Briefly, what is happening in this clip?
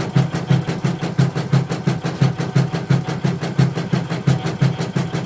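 CNY portable embroidery machine stitching out a design, its needle mechanism running at a steady, even rhythm as the hoop steps along. This is the test stitch-out after its mainboard, LCD and touchscreen were replaced, and it runs without trouble.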